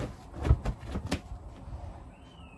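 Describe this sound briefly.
Laundry being handled out of a plastic laundry basket.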